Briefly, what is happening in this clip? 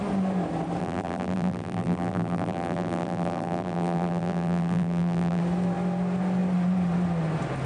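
Peugeot 205 1.6 GTI's four-cylinder engine heard from inside the cabin, revving hard through the gears.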